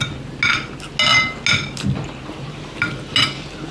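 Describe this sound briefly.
Close-up chewing and mouth sounds of people eating rice and fish by hand, with scattered smacks, crunches and occasional clinks of plates and a spoon. The sounds come irregularly, in a few louder clusters.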